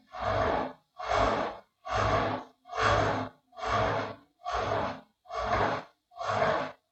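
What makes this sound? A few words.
breathing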